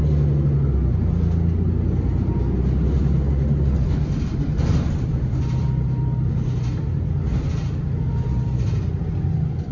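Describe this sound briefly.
The Cummins ISL9 diesel engine of a 2011 Orion VII transit bus running under load.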